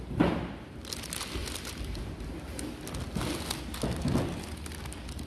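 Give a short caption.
Clear cellophane flower wrappers crinkling in short, uneven spells.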